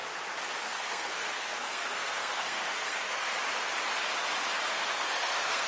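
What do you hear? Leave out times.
Rushing water.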